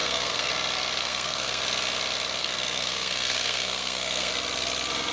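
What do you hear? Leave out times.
Tractor's diesel engine running steadily under load, pulling a trolley piled high with sugarcane.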